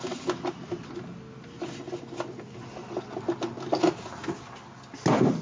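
Gloved hands working the old starter solenoid loose from a gas golf cart: scattered small clicks and rustling of metal and plastic parts, with one sharp knock near the end.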